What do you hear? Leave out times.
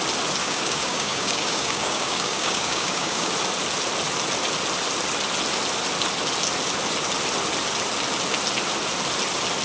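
Steady rain falling, an even hiss with faint scattered ticks of drops.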